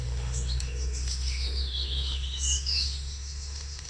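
Small birds chirping and singing, with a busier run of high chirps a little past the middle, over a low steady rumble.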